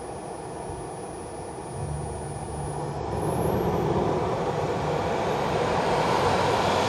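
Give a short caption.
Twin JetCat turbine engines of a 1/6-scale RC MiG-29 jet. They start with a steady high whine.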